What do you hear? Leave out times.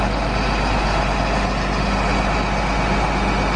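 Caterpillar 3126 7.2-litre inline-six turbo diesel in a Chevrolet C7500 truck, running steadily at idle.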